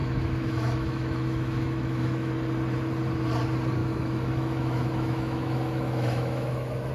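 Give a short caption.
International 5488 tractor's 466 cubic inch turbocharged six-cylinder diesel running steadily under load while pulling a New Holland BB940 big square baler through straw, mixed with the baler's mechanical clatter.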